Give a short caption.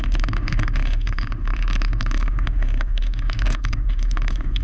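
Mountain bike rolling over a gravel trail: a steady low rumble with a constant crackle and rattle of small clicks from the tyres on loose gravel and the bike shaking.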